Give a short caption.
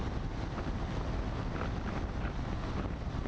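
Paramotor engine and propeller running steadily in flight, mixed with heavy wind noise on the microphone.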